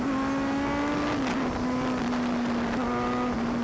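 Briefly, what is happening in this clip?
Kawasaki Z900's inline-four engine pulling hard under acceleration.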